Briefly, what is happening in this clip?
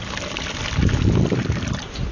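Water splashing and dripping as slaughtered roosters are dunked and swished by their feet in a pot of hot water, scalding them to loosen the feathers for plucking.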